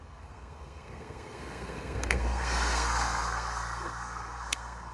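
A car passes by on a wet road: low engine rumble and tyre hiss swell to a peak about halfway through, then fade away. A couple of sharp plastic clicks are heard over it.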